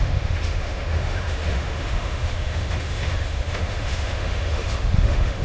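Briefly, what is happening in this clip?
Loaded covered hopper cars of a grain train rolling past.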